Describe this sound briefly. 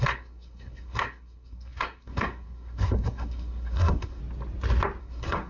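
Chef's knife chopping on a wooden cutting board.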